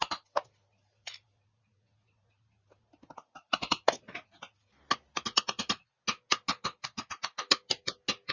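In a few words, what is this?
tapping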